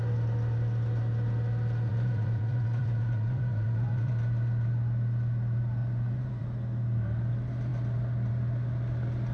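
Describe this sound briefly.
Komatsu bulldozer's diesel engine running loud and steady at a constant speed.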